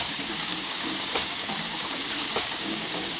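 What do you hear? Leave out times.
Water pouring from a plastic pipe onto a wooden water wheel and splashing off its turning paddles, a steady rushing hiss.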